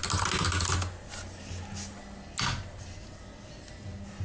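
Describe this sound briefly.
Typing on a computer keyboard.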